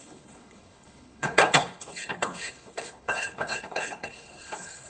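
A metal kadai knocking and clinking as it is tipped and tapped over a steel mixer jar to empty dry-roasted spices, then set back down on the cooktop. The first second and a half is quiet, then come a dozen or so sharp knocks with short ringing.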